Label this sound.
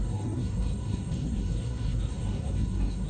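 insects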